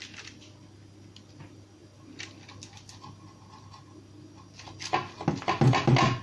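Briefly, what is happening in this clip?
Metal clatter of an oven and baking tray being handled.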